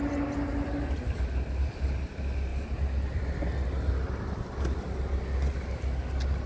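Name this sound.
boat engine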